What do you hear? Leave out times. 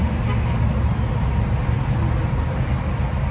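Steady low rumble of highway traffic, with no single passing vehicle standing out.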